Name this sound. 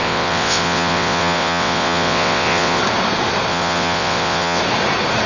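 soldering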